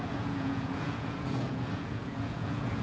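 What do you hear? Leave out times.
Straight-piped classic Japanese cars, among them Nissan Skyline 'Hakosuka' coupes, idling together in a queue.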